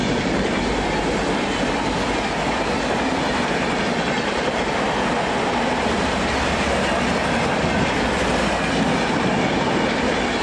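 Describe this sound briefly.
Express train sounding its horn in several long blasts with short gaps as it approaches.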